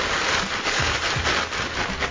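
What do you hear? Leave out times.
Saltine crackers being crushed by hand inside a plastic zip-top bag: continuous crinkling of the plastic and crunching of the crackers, a dense irregular crackle.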